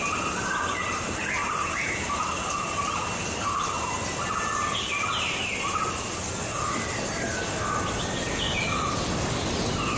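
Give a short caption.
Nature ambience of birds chirping in short falling notes over a steady high insect drone.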